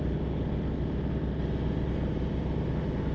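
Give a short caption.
Light aircraft's engine and propeller droning steadily as heard in the cockpit.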